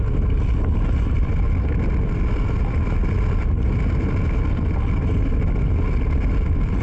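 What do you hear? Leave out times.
Strong wind buffeting the microphone: a loud, steady low rumble with no let-up.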